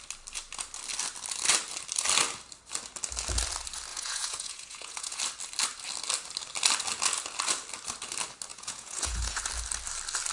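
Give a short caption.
Crinkly plastic-foil wrappers of trading card packs being torn open and crumpled, with the cards shuffled and handled.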